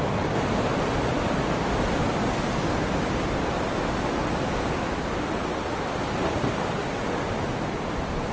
石城里, Toucheng Township - Sound of the waves
Sound of the waves, On the coast
Zoom H6 MS mic + Rode NT4